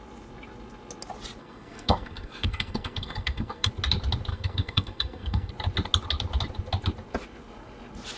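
Typing on a computer keyboard: a quiet, quick run of key clicks starting about one and a half seconds in and lasting some five seconds, followed by a brief soft rush of noise near the end.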